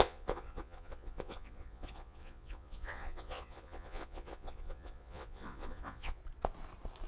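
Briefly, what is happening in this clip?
Close-miked eating sounds: a person biting and chewing cake.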